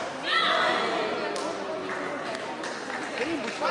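Sounds of a badminton doubles match in an echoing sports hall: a high, falling cry about half a second in, thuds and a sharp knock on the court, and players' voices.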